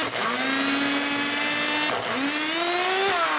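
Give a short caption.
Overvolted Dirt Devil Featherlite vacuum motor (a brushed universal motor) whining at high speed while burning at its brushes and commutator, with several sharp cracks that each briefly pull the pitch down.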